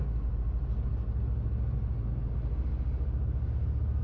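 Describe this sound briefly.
Shacman X3000 heavy truck's diesel engine running under load, heard inside the cab as a steady low drone.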